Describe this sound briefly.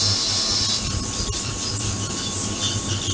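Ultrasonic cleaning tank running, a loud steady hiss of cavitation noise with a low rumble underneath.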